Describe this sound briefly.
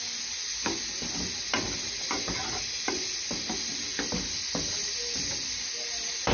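Wooden spoon stirring spaghetti in a non-stick pot: scattered soft knocks and scrapes against the pot over a steady hiss from the hot pan.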